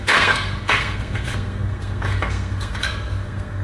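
Steel G-clamp clanking against a steel door frame as it is put on and tightened: two sharp metallic knocks about half a second apart near the start, then a few lighter clicks about two to three seconds in.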